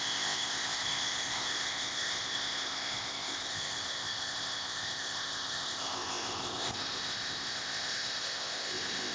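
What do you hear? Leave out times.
Jet engines of a jet-powered semi truck running hard, a loud steady roar with a high turbine whine.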